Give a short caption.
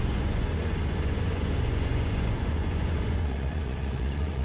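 Off-road vehicle's engine idling steadily, heard from inside the cabin.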